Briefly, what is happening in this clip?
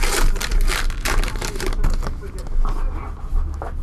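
A baseball card pack's wrapper being torn open and crinkled.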